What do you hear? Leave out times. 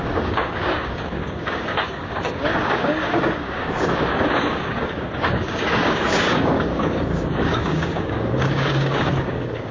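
Inside a Citroën Saxo rally car on a gravel stage: loud engine and gravel noise.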